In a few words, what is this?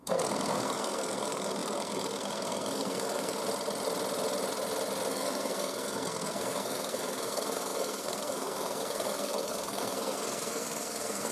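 drill press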